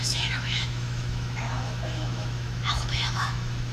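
Soft whispering in a few short, breathy snatches, over a steady low hum.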